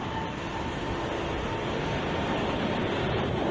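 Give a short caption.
Jet engine noise from a departing Airbus A380 with Rolls-Royce Trent 900 engines.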